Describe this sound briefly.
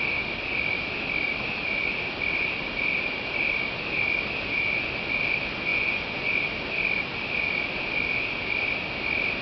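Crickets chirping.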